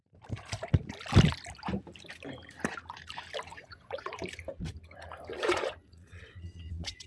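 Water splashing and trickling in irregular bursts as a big redfish is held in the water at the boat's side for release, the loudest splash about one and a half seconds in.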